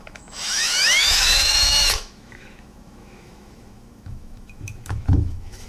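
Milwaukee cordless drill drilling into a stripped carburetor fuel-bowl screw: the motor speeds up with a rising whine, runs for about a second and a half and cuts off suddenly. A few handling knocks follow, one sharper than the rest, and the drill starts again at the very end.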